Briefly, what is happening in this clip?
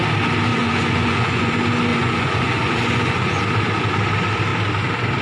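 Hitachi excavator's diesel engine running steadily as it loads a dump truck.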